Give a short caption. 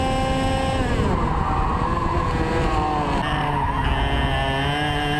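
Two-stroke TAG racing kart engine heard from on board at racing speed.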